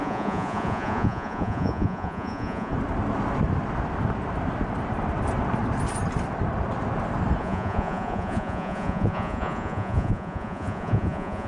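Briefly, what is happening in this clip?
City street traffic heard from a moving open pedicab: a steady rush of passing cars and taxis with a low rumble underneath.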